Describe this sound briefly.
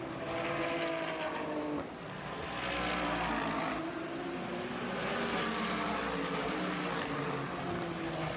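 Several IMSA race cars, GT cars and a prototype, one after another through a street-circuit corner: engines overlapping, rising in pitch again and again as they accelerate through the gears.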